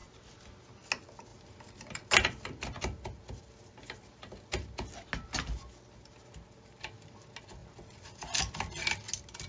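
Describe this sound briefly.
Scattered clicks, taps and knocks of small metal parts and a screwdriver as a Singer Featherweight 221 sewing machine is unscrewed and taken apart by hand.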